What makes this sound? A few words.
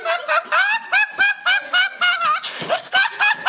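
laughter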